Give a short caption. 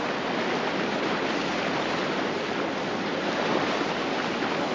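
Whitewater rapids on an artificial slalom course, a steady rush of churning water.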